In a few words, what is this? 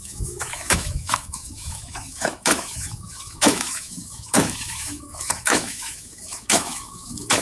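hoe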